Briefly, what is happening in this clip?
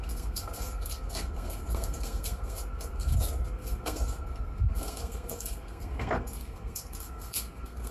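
Scattered small clicks and taps of a wristwatch and its metal bracelet being handled, with a few louder knocks.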